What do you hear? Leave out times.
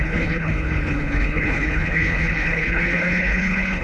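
Racing kart engines heard from onboard.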